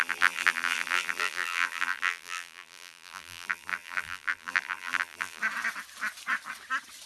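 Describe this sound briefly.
A flock of domestic fowl calling together, many rapid overlapping honks and quacks.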